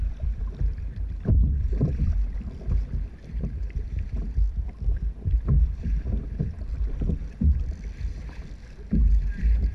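Wind buffeting the microphone and choppy water slapping against a kayak's hull, with irregular low knocks and thumps, the loudest about a second in.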